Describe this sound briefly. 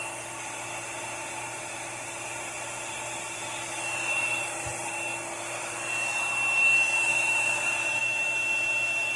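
Small hair dryer running steadily with a high whine, blowing wet acrylic pour paint across a canvas.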